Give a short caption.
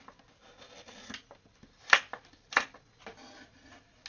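Kitchen knife slicing carrot, onion and spring onion on a wooden cutting board, each cut a sharp knock of the blade against the board.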